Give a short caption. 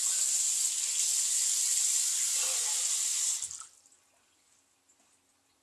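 Bathroom sink tap running.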